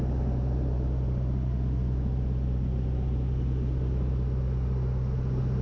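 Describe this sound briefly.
Cessna 150's Continental O-200 four-cylinder engine and propeller running on approach, buried under heavy wind rush.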